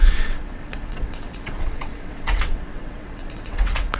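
Typing on a computer keyboard: scattered keystrokes in short runs, with a faint steady hum underneath.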